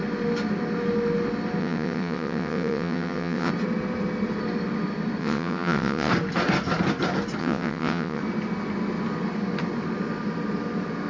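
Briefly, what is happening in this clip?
JCB 3DX backhoe loader's diesel engine running steadily under load with a high whine over it, as the backhoe bucket digs a trench in soil. Scattered knocks and scrapes, several in quick succession at times, from the bucket against earth and stones.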